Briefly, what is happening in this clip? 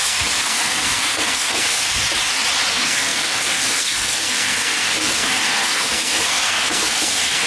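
Chow mein noodles and vegetables sizzling in a hot wok with a steady hiss as they are stir-fried, stirred and tossed with a metal wok spatula.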